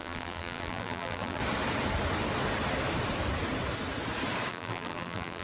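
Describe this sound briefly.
Ocean surf: small waves washing in over sand between rocks and draining back.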